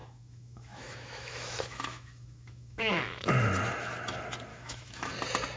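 A 14 mm wrench on a seized hydraulic fitting nut, with faint clicks and scraping of metal as the nut is strained against. About two and a half seconds in comes a short strained grunt with a falling pitch.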